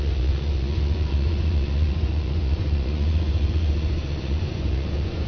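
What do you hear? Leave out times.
Scania single-deck bus engine heard from inside the passenger saloon, with a deep steady rumble as the bus drives along.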